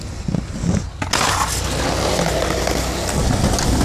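Inline skates landing on a concrete skatepark ledge about a second in and grinding along it: a sudden hit, then a steady scraping slide of the skate frames on the ledge.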